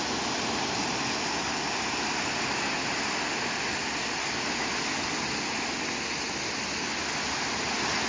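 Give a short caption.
Small sea waves washing steadily onto the shore on a falling tide.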